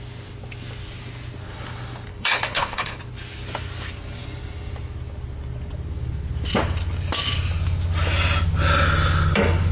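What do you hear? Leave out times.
Metal clinks.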